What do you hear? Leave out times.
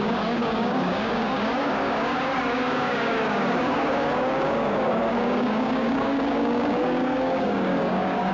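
Racing car engines on a circuit, revving hard with the pitch climbing and dropping over and over as they pass and change gear.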